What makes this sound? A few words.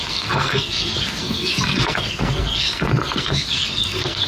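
liquid sloshing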